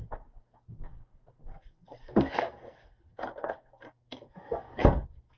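Irregular light taps, knocks and rustles of hands setting small candles into a pizza and handling its cardboard box, with a louder thump about five seconds in.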